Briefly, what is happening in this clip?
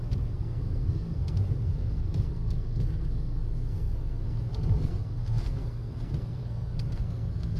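A car driving along a road, its engine and tyre noise a steady low rumble heard from inside the cabin, with a few small clicks.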